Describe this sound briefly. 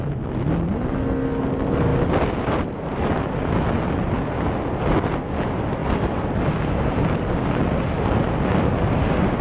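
Racing jet ski running hard across choppy water: dense engine, wind and water rush from an onboard camera, with wind buffeting the microphone. The engine note climbs briefly a few times as the throttle is worked through the course.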